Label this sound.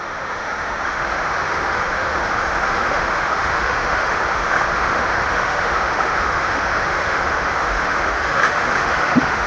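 river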